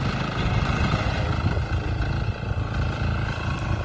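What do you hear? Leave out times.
Walk-behind wheat reaper's small engine running steadily while the machine cuts standing wheat.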